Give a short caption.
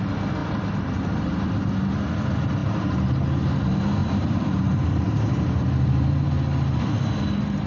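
Diesel engine of a Mercedes-Benz Citaro C2 Euro 6 city bus pulling steadily, heard from inside the passenger cabin.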